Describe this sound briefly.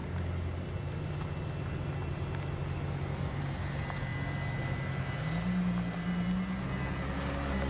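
Ferrari LaFerrari's V12 engine idling with a deep, steady note and a couple of brief, light rises in revs as the car creeps forward.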